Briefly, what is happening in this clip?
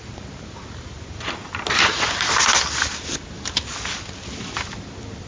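Newspaper page being turned.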